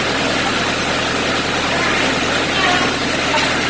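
Tractor engine idling steadily, a constant low hum with a fast even pulse.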